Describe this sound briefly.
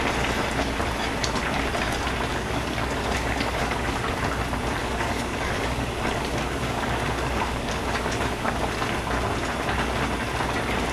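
Clam noodle soup boiling in a wide pan, a steady bubbling crackle like light rain. A few faint clicks, most likely the chopsticks stirring against the pan.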